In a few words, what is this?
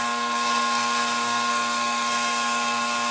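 electrical hum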